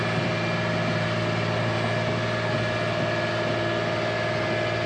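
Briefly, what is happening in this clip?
Heavy earthmoving machine's diesel engine running steadily.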